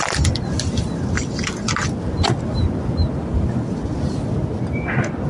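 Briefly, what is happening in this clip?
Scattered small crunches, rustles and sharp clicks of an angler handling a freshly caught small roach at the water's edge, unhooking it for release.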